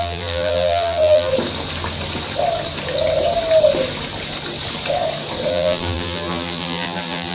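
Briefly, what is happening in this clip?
Oil sizzling steadily as battered breadfruit slices deep-fry in a wok.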